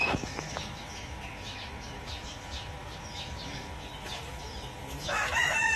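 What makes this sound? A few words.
rooster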